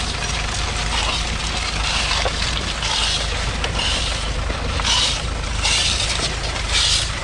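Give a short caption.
1953 Ferguson TEF20's 2.1-litre four-cylinder diesel engine running steadily under load, pulling a plough through the soil.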